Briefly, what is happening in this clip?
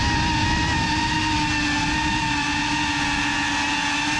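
GEPRC FPV quadcopter's motors and propellers whining at a steady pitch, with wind rush, heard from the GoPro mounted on the drone.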